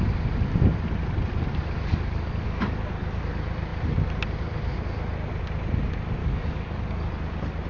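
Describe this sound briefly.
Small digger's engine running steadily, with a few sharp clicks and knocks over it.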